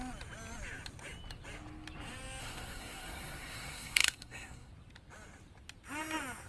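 Electric gear motors of an RC model excavator whining and creaking as the arm and bucket move, with one sharp click about four seconds in. A short nasal call comes near the end.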